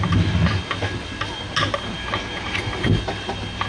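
Scattered light clicks and ticks of a screwdriver working the small screws of a PTZ security camera's cover plate, with a dull knock about three seconds in.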